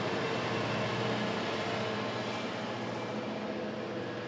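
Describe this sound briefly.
A British Rail Class 66 diesel locomotive's two-stroke V12 engine drones as it hauls a long container freight train past.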